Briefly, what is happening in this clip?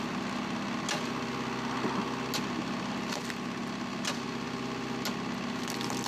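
Engine-driven hydraulic log splitter with the engine running steadily.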